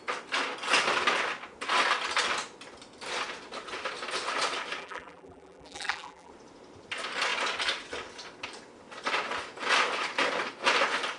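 Ice cubes clattering into a glass in repeated bursts as it is filled with ice, with a short pause about halfway.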